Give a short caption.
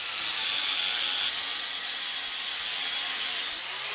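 Handheld angle grinder cutting a groove into a steel sledgehammer head, its whine sagging and recovering again and again as the disc bites into the steel.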